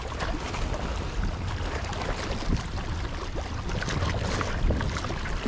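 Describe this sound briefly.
Wind buffeting the microphone over small waves lapping against shore rocks.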